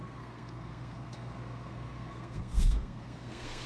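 Beef simmering in a covered stainless steel pot, with a steady low hum under it. About three seconds in there is one loud, short thump as the glass lid is lifted off the pot.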